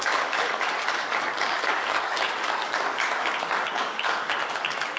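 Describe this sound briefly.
A small crowd applauding steadily.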